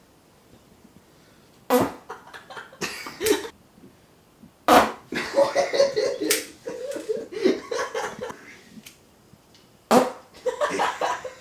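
Three loud fart sounds, each starting with a sudden crack. The middle one is long and broken up.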